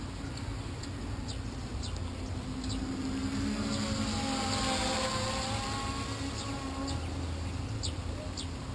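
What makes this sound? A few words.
quadcopter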